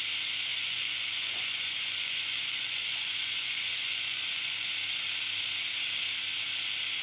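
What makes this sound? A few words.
radio static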